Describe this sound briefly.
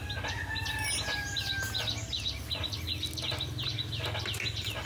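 Chickens calling over a steady low hum.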